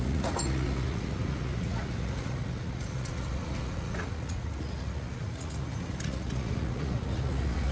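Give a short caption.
A steady low rumble, with a few light metallic clinks as motorcycle clutch plates are handled.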